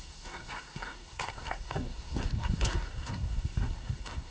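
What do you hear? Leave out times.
Footsteps walking steadily along a paved path, a regular run of soft thuds and light scuffs.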